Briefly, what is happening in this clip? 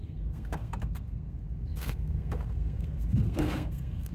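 Scattered knocks and scrapes of objects being handled, such as a board shifted over a concrete floor, over a steady low rumble.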